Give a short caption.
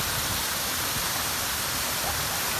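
Waterfall pouring over a rock ledge into a gorge: a steady, even rush of falling water.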